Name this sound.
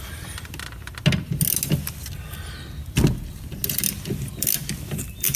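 ratchet wrench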